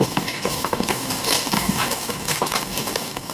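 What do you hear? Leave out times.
Cardboard box being opened by hand: flaps and cardboard inserts rustling and scraping.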